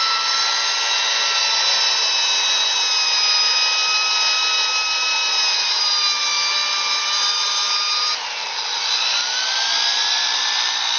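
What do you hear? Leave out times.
Drill motor whining steadily as it spins a foam polishing cone against a metal exhaust tip, polishing the outside of the tip.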